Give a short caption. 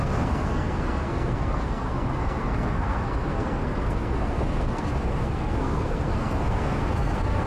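City street traffic: a steady wash of road noise.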